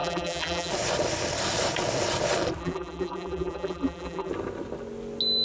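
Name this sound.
pressure cooker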